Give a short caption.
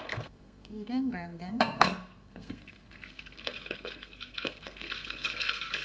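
Ice cubes scooped from a freezer ice bin and dropped into insulated stainless-steel water bottles, clattering in three loud bursts.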